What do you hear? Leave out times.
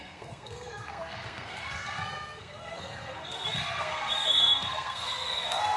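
Volleyball being played in a large, echoing gym.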